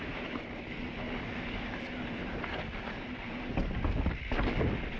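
Mountain bike ridden fast on a dry hard-pack dirt trail: wind rushes over the microphone over a steady rolling noise from the knobby tyres. From about three and a half seconds in come sharp knocks and rattles as the bike goes over bumps.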